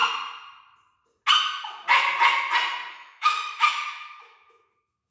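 Dog barking in three quick bursts, about seven sharp barks in all, each echoing briefly in the room. These are alert barks at someone heard downstairs in the garage.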